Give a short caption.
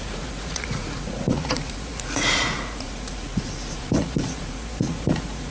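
Marker writing on a whiteboard: an irregular scatter of short, light taps as the tip meets the board.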